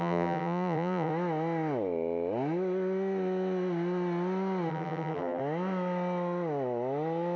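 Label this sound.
chainsaw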